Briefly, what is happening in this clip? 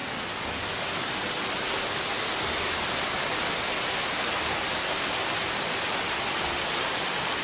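An artificial waterfall sheets off a stone wall and splashes into a shallow pool: a steady, even rushing of falling water.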